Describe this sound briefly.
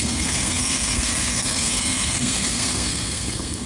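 Meat sizzling on a mini griddle atop a titanium wood stove.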